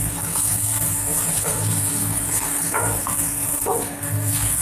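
Shredded vegetables and egg sizzling in a nonstick frying pan with a steady hiss, while a wooden spatula stirs them, scraping and knocking against the pan several times.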